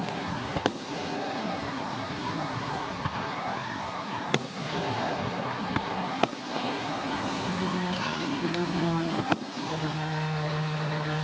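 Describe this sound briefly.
Aerial fireworks shells bursting, about a dozen sharp bangs at irregular intervals, over a steady background noise.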